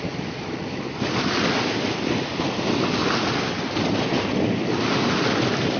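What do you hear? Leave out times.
Wind buffeting the microphone over the wash of small waves at the lake's edge, in gusts that swell and ease.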